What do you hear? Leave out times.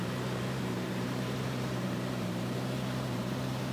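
JCB 3DX backhoe loader's diesel engine running steadily under load as its front loader bucket pushes and levels soil.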